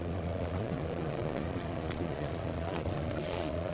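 Steady low hum and hiss of an old film soundtrack, with a faint held tone above the hum and a couple of faint clicks in the second half.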